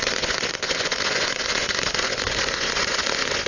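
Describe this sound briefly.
Aurora Borealis ground firework fountain spraying sparks with a dense, steady hiss and crackle.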